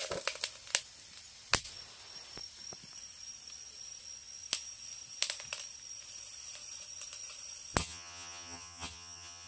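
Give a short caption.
Beef omasum grilling on a wire net over a charcoal shichirin: irregular sharp pops and crackles.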